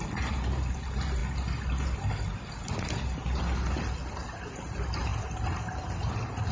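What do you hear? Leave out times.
Shallow creek babbling and trickling steadily over rocks.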